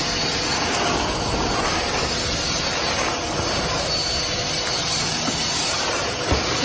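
Stick vacuum cleaner running on a wooden floor: a steady, even hiss. A short wavering tone comes near the end.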